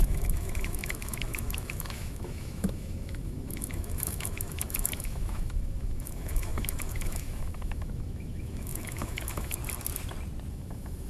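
Fishing reel clicking in irregular bursts of fast ticks as a hooked catfish is fought and reeled in, over a steady low rumble.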